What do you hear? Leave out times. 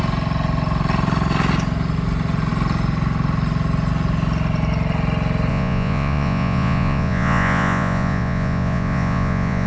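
Engine of a TE10B 1-ton mini excavator running steadily as the boom and bucket are worked, with a few short knocks along the way.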